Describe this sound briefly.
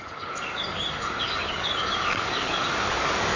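Electric train passing on the line.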